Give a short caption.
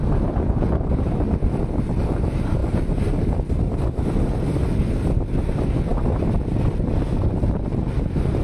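Steady wind rumble on the microphone from riding along a street, mixed with the road and engine noise of the moving vehicle.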